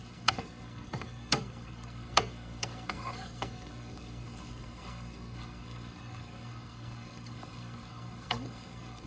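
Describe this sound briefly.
Wooden spatula stirring shrimp and vegetables in a metal pot.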